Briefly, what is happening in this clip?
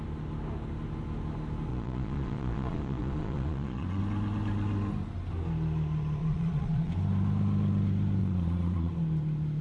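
Novitec-tuned Ferrari F12 N-Largo S's 6.3-litre V12 running at low speed. Its pitch holds steady and steps up and down a few times.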